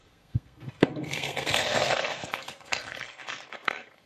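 Handling noise from the camera being grabbed and moved: two knocks about half a second and half a second in, then rubbing and rustling with scattered clicks that fade toward the end.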